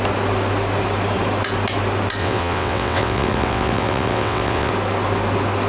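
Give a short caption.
Sharp clicks and clinks of a reballing stencil fixture and its parts being handled.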